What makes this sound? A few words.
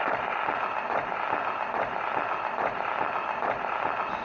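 crackle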